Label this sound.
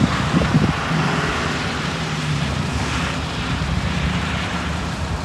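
road traffic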